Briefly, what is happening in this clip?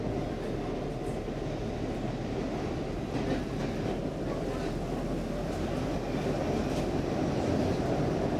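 Inside a Stockholm Metro C14 car in motion: a steady rumble of wheels and running gear.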